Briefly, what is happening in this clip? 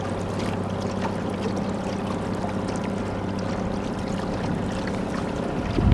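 Small boat motor running steadily at constant speed as the boat cruises.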